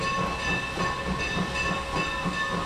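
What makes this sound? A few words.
steam locomotive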